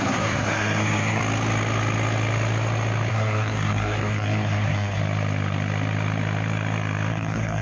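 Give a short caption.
Mahindra 4WD tractor's diesel engine running steadily under load as it drags a cultivator through wet paddy mud for puddling.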